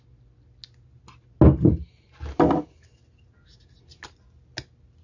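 Small plastic clicks and knocks from handling a car-audio tweeter and its wire against the speaker, with two louder knocks a second apart near the middle.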